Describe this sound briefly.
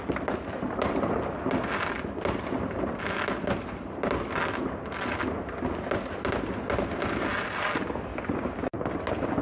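New Year's fireworks going off: a dense, irregular run of sharp bangs and cracks over a continuous crackle.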